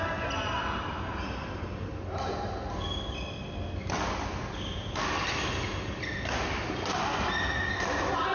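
Badminton rally: racket strings striking a shuttlecock in a string of sharp hits, the first about two seconds in, then roughly one a second, each ringing on in the large hall.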